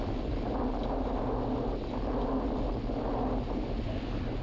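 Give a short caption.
Steady wind noise rumbling on the microphone of a camera moving along a street, with a steady low drone underneath.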